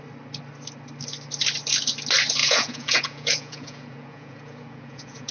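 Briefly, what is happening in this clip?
Baseball cards being handled: quick clicks and rustles of cards sliding and flicking against one another as they are thumbed through, in four short spells with pauses between. A steady low hum runs underneath.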